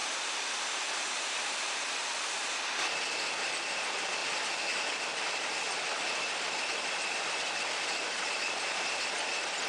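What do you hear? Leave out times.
Loud, steady machine noise of a running packaging production line.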